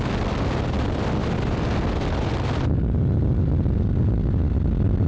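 Steady wind rush and low engine sound of a motorcycle at road speed. About three seconds in the high hiss cuts off abruptly, leaving the low engine sound.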